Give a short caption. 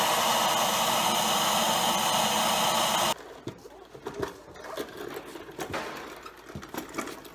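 Electric heat gun blowing steadily on a grease zerk that won't take grease, to free it.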